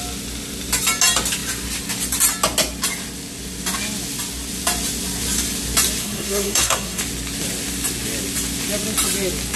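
Food sizzling on a hot steel teppanyaki griddle while metal spatulas scrape and tap the surface again and again, turning fried rice. A steady low hum runs underneath.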